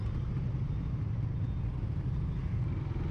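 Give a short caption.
Onboard riding sound of a Suzuki GSX-R150's small single-cylinder engine moving through dense scooter and car traffic, a steady low rumble mixed with the surrounding traffic noise.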